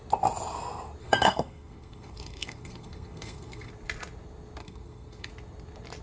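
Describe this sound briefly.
Scattered clinks and knocks of chopsticks and utensils against a stainless steel pot and dishes, over a faint steady hum.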